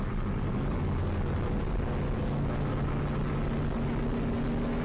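Cars running at highway speed: a steady engine drone over wind and road noise, the engine note rising slowly in pitch in the second half.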